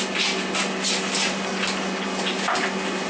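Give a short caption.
Paintbrush strokes on canvas.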